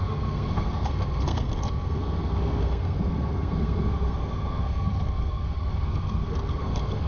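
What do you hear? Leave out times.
Honda ST1300 Pan European motorcycle's V4 engine running steadily on the move, with wind and road noise, picked up at the back of the bike.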